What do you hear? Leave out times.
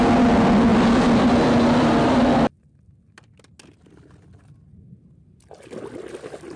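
Lifted off-road Jeep's engine revving as it drives through a shallow river, water splashing around its tyres.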